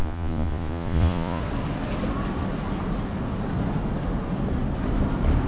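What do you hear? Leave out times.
Wind rumbling over the camera microphone during a bicycle ride.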